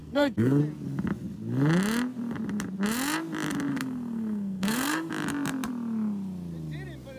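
Infiniti G35's 3.5-litre V6 being revved through a custom 2-inch single-exit catback exhaust, heard from just behind the tailpipe: four revs that rise and fall, the last one sinking slowly back toward idle near the end.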